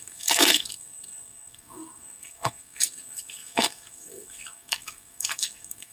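Footsteps in dry leaf litter and twigs, heard as scattered crackles. The loudest burst comes about half a second in, and a couple of sharp snaps follow later.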